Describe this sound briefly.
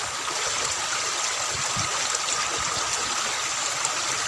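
Water flowing steadily along a concrete irrigation channel, a continuous even trickling rush.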